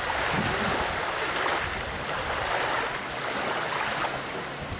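Steady rushing noise of wind and small waves lapping at a lake shore, with a faint, thin, steady high whine above it.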